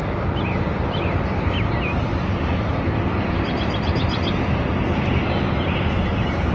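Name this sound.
bird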